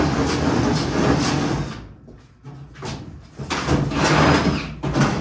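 Dirt late model's aluminum body panels being unscrewed and pulled off with a cordless drill: the drill runs in short spurts while the sheet-metal panels scrape and rattle, with a few sharp knocks.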